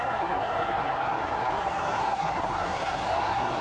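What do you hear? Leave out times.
Sapporo Tozai Line rubber-tyred subway train pulling out of the platform. Its electric motors whine.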